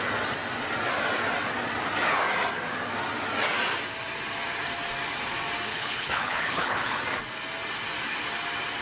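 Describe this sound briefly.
Vacuum cleaners running.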